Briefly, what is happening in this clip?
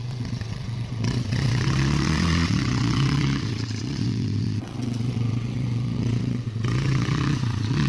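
1989 Yamaha XT350's freshly rebuilt single-cylinder four-stroke engine running as the bike is ridden around, its pitch rising and falling again and again with the throttle.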